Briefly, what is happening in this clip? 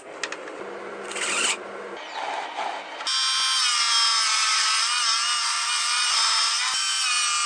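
DeWalt cordless circular saw, mounted under a table as a makeshift table saw, running and cutting wood.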